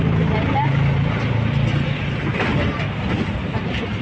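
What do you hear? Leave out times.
Busy street-side ambience: background voices over a steady wash of traffic noise.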